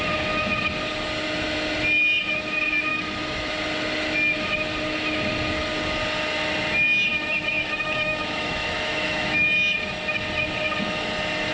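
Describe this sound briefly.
Avid CNC router spindle running with its bit V-carving into a hardwood board: a steady pitched whine over a cutting hiss.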